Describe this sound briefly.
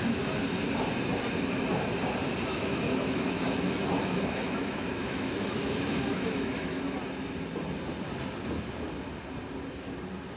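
Historic passenger train's vintage coaches rolling past on the rails as the train departs, the wheels clattering over the rail joints.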